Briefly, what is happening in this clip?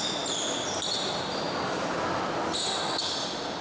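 Basketball shoes squeaking on a hardwood gym floor: about half a dozen short, high-pitched squeaks. A few sharp taps are mixed in, over the steady murmur of a large, echoing gym.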